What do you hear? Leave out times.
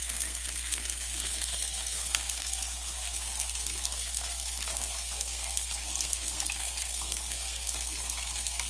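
Breaded buffalo fish fillets deep-frying in hot oil: a steady sizzle full of fine crackling pops.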